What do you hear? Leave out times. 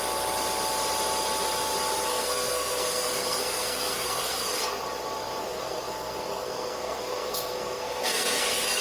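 BCM2030D CNC router spindle cutting a wood panel: a steady machine whine with cutting hiss.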